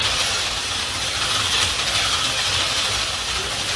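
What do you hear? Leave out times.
HO-scale LifeLike stadium truck slot cars running laps on an AFX track at 18 volts: a steady high whir and hiss from the small motors and wheels on the plastic track, swelling and fading as the trucks pass.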